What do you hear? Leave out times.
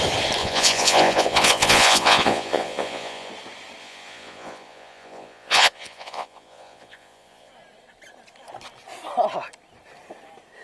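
Huffy Slider drift trike rolling down wet asphalt.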